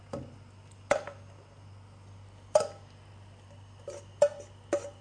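A bowl and utensil knock and clink against the rim of a pan as pieces of browned chicken are tipped from the bowl into a tomato and vegetable sauce. There are about six separate short knocks, a few spread out and a cluster of three near the end.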